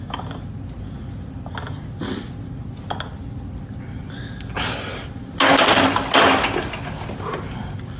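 Barbell loaded with plates and hanging chains being racked on the bench: two loud metallic clanks about a second apart with chain rattle, after a few fainter clinks of the bar and chains during the reps.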